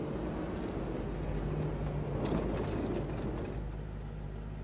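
A vehicle engine running with a steady low hum, swelling louder for a moment about halfway through.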